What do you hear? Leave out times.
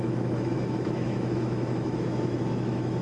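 Boeing 737-200's Pratt & Whitney JT8D jet engines running steadily, heard from inside the cabin over the wing as a continuous hum and whine while the jet taxis.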